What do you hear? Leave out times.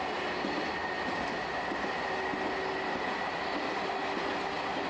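Shin-Keisei 200 series electric train running, heard from the cab.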